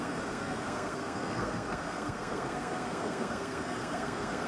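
Steady, loud noise of the electric air blower that keeps an inflatable obstacle course inflated, with a faint steady motor hum in it.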